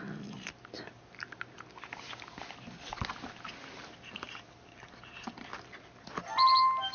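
A cat and a dachshund chewing pieces of dried meat jerky, with many small irregular crunches and bites. About six and a half seconds in, there is a brief high-pitched squeal, the loudest sound.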